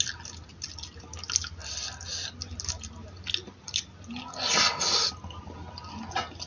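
Wet, squelching clicks of a hand mixing rice with soupy dal on a steel plate, with close-up chewing and mouth sounds. A louder stretch of wet mouth noise comes about four seconds in, as a handful goes into the mouth.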